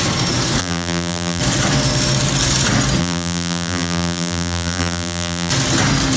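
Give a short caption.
Ameripak 40 horizontal flow-wrapper packaging machine running.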